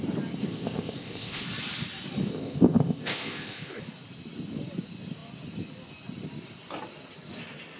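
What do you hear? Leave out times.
Small steam tank locomotive at a station platform, releasing steam in hissing bursts.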